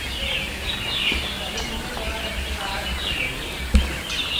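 Many small birds chirping and twittering over one another, over a low steady rumble. A single sharp thump about four seconds in is the loudest sound.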